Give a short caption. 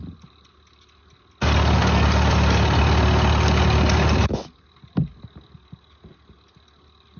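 A George White & Sons steam traction engine running while standing still.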